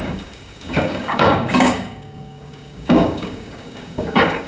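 Two-post car lift lowering a car, with a series of sharp metal clunks about a second apart, some in close pairs.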